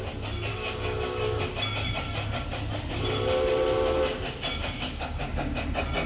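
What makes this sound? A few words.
steam locomotive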